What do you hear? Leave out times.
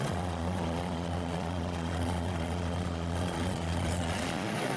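Loud drag-racing car engine running.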